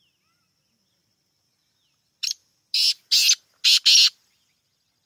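Black francolin calling: after a pause, a short note about two and a half seconds in, then a rapid run of three or four loud, harsh, scratchy notes.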